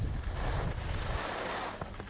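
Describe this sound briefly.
Wind buffeting a helmet-mounted action camera's microphone while skiing downhill, mixed with the hiss of skis sliding and scraping over packed snow.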